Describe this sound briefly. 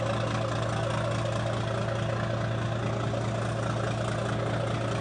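Fishing boat's engine running steadily at low speed.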